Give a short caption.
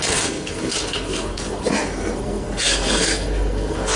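Paper towel rubbing and scraping over a sole on a plastic cutting board in a series of irregular scratchy strokes, as the last of the fish's skin is worked off.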